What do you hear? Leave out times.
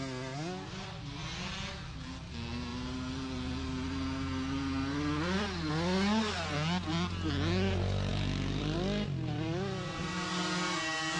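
Small two-stroke mini dirt bike engines revving hard as the bikes ride past one after another. The pitch keeps rising and falling with the throttle and the gear changes.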